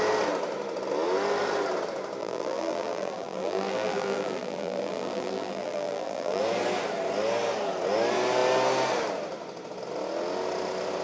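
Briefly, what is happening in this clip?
Stihl SH86 leaf blower's 27.2 cc two-stroke engine, carried on a homemade backpack frame. It is revved up and down again and again, about ten rises and falls in pitch.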